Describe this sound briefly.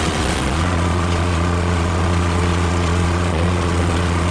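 Blockbuster firewood processor running steadily under load, its engine drone unbroken while it saws and splits softwood.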